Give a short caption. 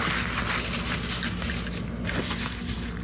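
Handling noise: fabric pen pouches rustling, with a few faint clicks as pens are moved on the tabletop.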